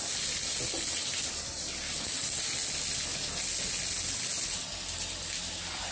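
Bath tap running steadily, hot water pouring into a clear plastic cup held under it.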